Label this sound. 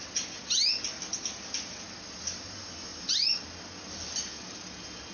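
canary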